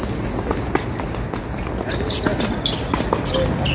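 Tennis ball being hit with rackets and bouncing on a hard court during a doubles rally, heard as a series of sharp, irregularly spaced pops, with faint voices in the background.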